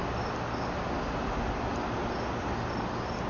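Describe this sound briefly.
A steady low rumble and hiss from a train approaching at a distance.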